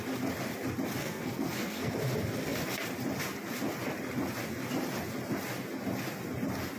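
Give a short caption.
Foil-embossing label printing press running: a steady, fast mechanical clatter of the press stroking, over a steady motor hum.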